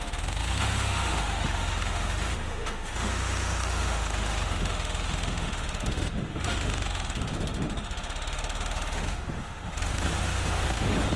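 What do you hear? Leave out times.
Farmtrac 60 EPI tractor's three-cylinder diesel engine running under heavy load, its note rising and falling several times as the tractor strains to pull a loaded trailer out of soft sand where it is stuck.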